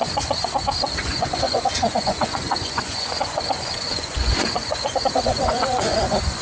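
Hen clucking in quick runs of short, repeated clucks, with brief pauses between runs.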